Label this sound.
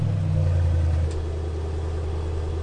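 car engine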